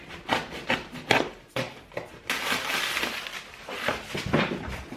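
Knife slitting packing tape on a cardboard box: a quick run of sharp cracks and crackles, then a longer rough tearing rasp about halfway through as the tape and cardboard flaps are pulled open, and a few more sharp knocks of cardboard near the end.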